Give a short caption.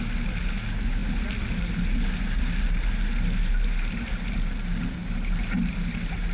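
Sailboat under way: a steady rush of water along the hull and wind over the boat, with a low rumble of wind on the microphone.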